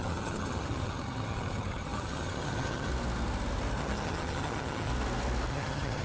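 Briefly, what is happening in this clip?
Heavy diesel engine of a bulldozer running steadily while it works.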